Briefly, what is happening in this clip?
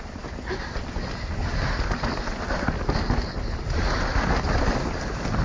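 Mountain bike riding down a rough, rocky trail: tyres and bike clattering and rattling over rocks with many sharp clicks, and wind on the microphone.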